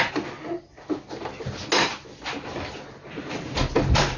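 Sharp clicks and light clatter of a screwdriver and small parts against the embroidery machine's housing during disassembly, a few separate knocks with the loudest about two seconds in.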